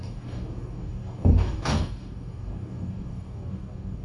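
A single loud thump about one and a half seconds in, followed straight away by a brief sharper rattle, over a steady low electrical hum.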